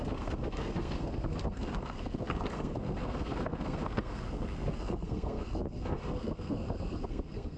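Wind buffeting a GoPro's microphone while a mountain bike rolls over rough dirt trail: a steady rumble and hiss with many small clicks and rattles from the bike. The noise drops off abruptly right at the end.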